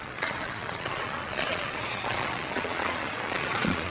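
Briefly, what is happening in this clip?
Ice hockey practice: skate blades scraping the ice, broken by sharp clacks of sticks hitting pucks during shots, about seven over the stretch.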